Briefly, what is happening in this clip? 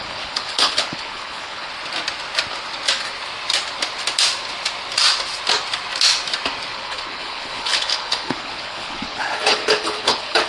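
Sharp clicks and knocks, irregularly spaced, of a small-form-factor PC case being handled as its sheet-metal cover is slid on and latched shut, over a steady faint hiss.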